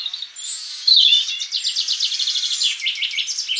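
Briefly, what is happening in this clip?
Small songbirds singing.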